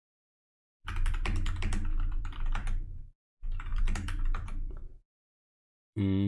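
Typing on a computer keyboard close to the microphone: two runs of rapid key clicks with dull knocks under them, separated by a short pause. Near the end a loud low pitched sound starts, falling in pitch and then holding.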